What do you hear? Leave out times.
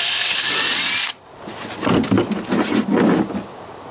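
Cordless drill with an eighth-inch bit pre-drilling holes through a plastic compost tumbler panel.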